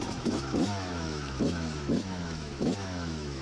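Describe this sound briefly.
Kawasaki KX125's 125 cc single-cylinder two-stroke engine running under way.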